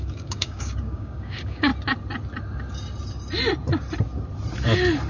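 The thin metal prongs of a wire head massager clinking and jingling as it is handled, a scatter of light clicks, over the low running noise of a car cabin.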